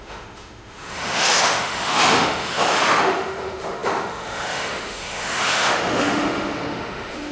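Saxophone quartet of soprano, alto, tenor and baritone saxophones playing swells of breathy, hissing air noise rather than clear notes, with faint low pitches underneath. The swells rise and fade several times, the loudest about one and a half to three seconds in, with another near the six-second mark.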